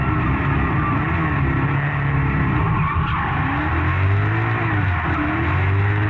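LS1 Chevrolet V8 in a BMW E36 drift car, heard from inside the cabin, its revs rising and falling repeatedly while the rear tyres skid and squeal through a drift.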